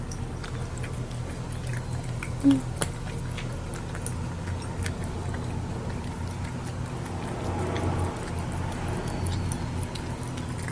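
A cat eating wet canned cat food from a bowl close to the microphone: faint wet chewing and lip-smacking clicks. One brief, short pitched sound about two and a half seconds in.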